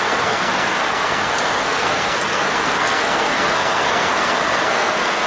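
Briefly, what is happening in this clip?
Steady rushing, hiss-like noise with no distinct tone.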